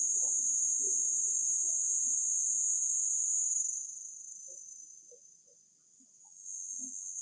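Steady, high-pitched drone of forest insects, which fades away a little after halfway and comes back near the end.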